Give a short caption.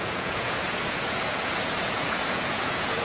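Steady rush of a waterfall cascading over rock steps.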